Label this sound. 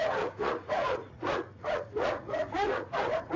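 dog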